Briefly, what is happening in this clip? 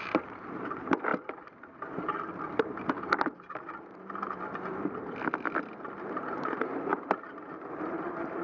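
Bicycle rolling on wet pavement in the rain: a steady hiss of tyres and road noise.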